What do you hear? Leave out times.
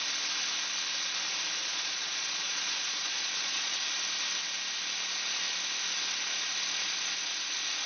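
Handheld electric drill running with a step bit, drilling into metal brackets clamped in a vise: a steady motor whine whose pitch shifts a few times as the speed changes.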